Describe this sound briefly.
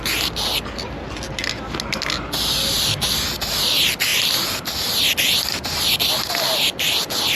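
Spray paint can hissing through a BIG Shotty ULTRA wide-stroke cap, sprayed in long strokes broken by short pauses.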